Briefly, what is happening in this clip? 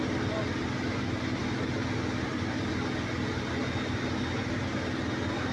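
Fire truck engine running steadily at a constant pitch, under the chatter of a crowd.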